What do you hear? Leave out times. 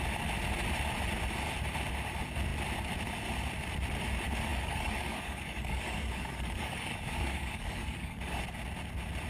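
Motorcycle cruising at road speed: a steady rush of wind over the microphone with the engine's low drone underneath, unchanging throughout.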